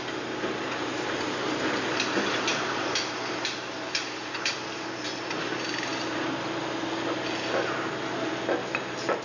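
Construction-site noise: irregular sharp knocks, a dozen or so, some in quick pairs, over a steady machine drone.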